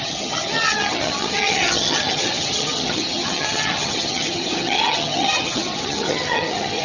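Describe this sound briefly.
Onions and whole spices frying in hot oil in a pan, with a steady sizzle and faint voices in the background.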